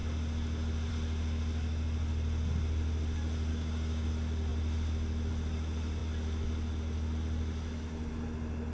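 Ferry under way: its engine gives a steady low drone, over the rushing hiss of white water churning along the hull.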